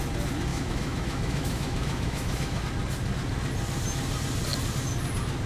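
Diesel-electric locomotive (CC 201 class) running at the platform: a loud, steady low rumble. A few faint, short high squeaks and a click come through in its second half.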